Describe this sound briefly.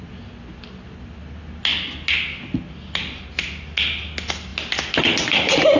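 Finger snapping: a few scattered snaps.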